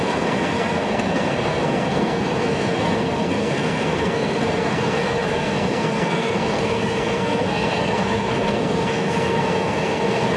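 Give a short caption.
Freight train of covered hopper cars rolling past at close range: steel wheels running on the rails with a clickety-clack, loud and steady throughout, with a few steady ringing tones held under the rolling noise.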